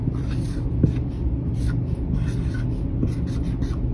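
Dry-erase marker writing letters on a whiteboard, a faint run of short, irregular strokes.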